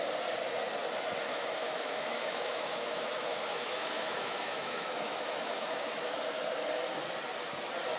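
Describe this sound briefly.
Handheld hair dryer blowing steadily.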